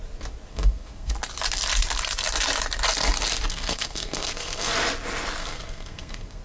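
Foil wrapper of a baseball card pack being torn open and crinkled: a burst of rustling from about one and a half seconds in until about six, loudest near the middle. Light clicks of cards being flicked through come before and after it.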